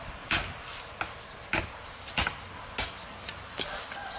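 A thick wooden branch used as a baton knocks on the spine of a Mora Bushcraft Black knife, driving the blade through a thin branch into a wooden stump. There are about six sharp knocks, roughly one every half second, with lighter taps near the end.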